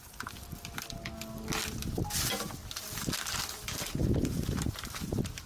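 Plastic wrapping on a turkey breast crinkling and tearing as it is cut open with scissors and the turkey is pulled out over a plastic bag, with scattered sharp crackles and a few duller handling thumps.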